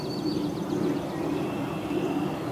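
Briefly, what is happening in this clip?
Distant ducks and geese calling in a continuous din, with small songbirds singing thin whistled notes and trills over it.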